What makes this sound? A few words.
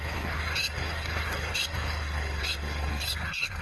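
lapwing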